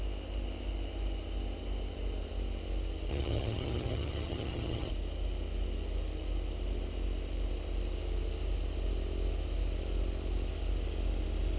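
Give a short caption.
John Deere X748 garden tractor's three-cylinder diesel engine running under load while it drives its 54-inch front snowblower throwing snow, a steady low throb.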